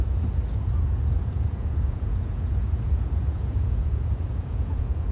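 A steady low rumble, with insects, crickets or similar, chirping in a continuous high band over it.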